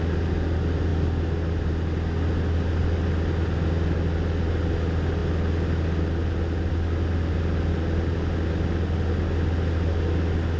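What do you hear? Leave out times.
Light aircraft's piston engine and propeller running steadily, heard inside the cabin as a loud, unchanging low drone with a rushing hiss over it.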